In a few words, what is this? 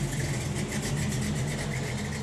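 car engine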